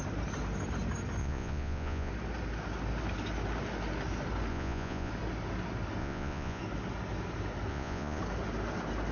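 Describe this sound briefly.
Heavy earthmoving machinery (bulldozer and dump trucks) running steadily with a deep diesel rumble, with a few short knocks or clanks now and then.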